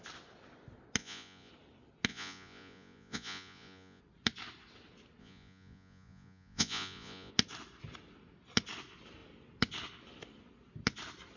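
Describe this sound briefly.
Fireworks going off in a long string of sharp bangs.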